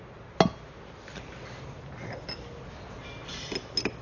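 Metal parts and tools clanking on a workbench while a differential carrier is handled: one sharp clank about half a second in, then a few light clinks near the end.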